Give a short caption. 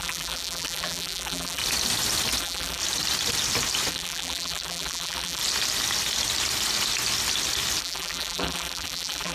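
Two seasoned ribeye steaks searing in a hot cast-iron skillet.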